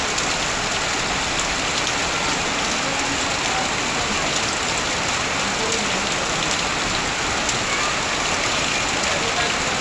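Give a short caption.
Heavy rain falling steadily on corrugated tin roofing and sheet-metal fencing, a dense even wash flecked with countless small drop ticks, with water streaming off the roof edge onto the ground.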